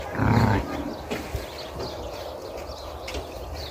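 A single low call from the penned goats and sheep, about half a second in, followed by faint farmyard sounds.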